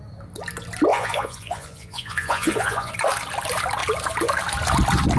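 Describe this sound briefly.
Clarias catfish thrashing and splashing at the surface of shallow water, with wet slaps and quick gurgling plops.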